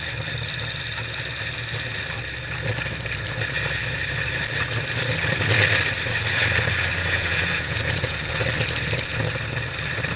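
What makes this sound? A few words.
car engine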